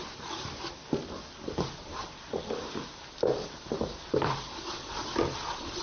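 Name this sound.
spoon stirring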